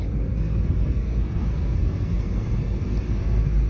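Car driving along a paved road, heard from inside the cabin: a steady low rumble of engine and tyre noise.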